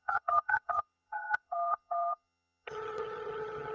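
Telephone keypad dialling: seven DTMF beeps, four quick ones and then three longer ones. After a short gap a steady ringing tone comes on the line as the call goes through.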